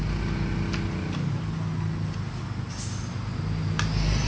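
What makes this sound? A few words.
vehicle engine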